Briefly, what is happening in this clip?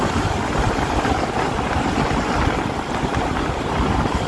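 Wind rushing over the microphone of a Yamaha Crypton S scooter riding at road speed, with the scooter's engine running underneath.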